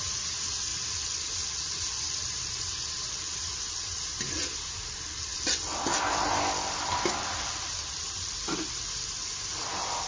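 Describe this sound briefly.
Garlic, onion and tomatoes sizzling steadily in oil and fish sauce in an aluminium pot.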